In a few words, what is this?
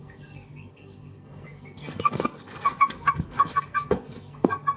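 chicken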